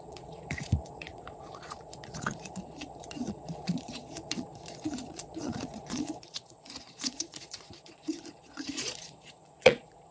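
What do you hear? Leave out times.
Thick blue slime being squeezed out of a plastic squeeze container and kneaded by hand: sticky clicks, crackles and short squelches of trapped air.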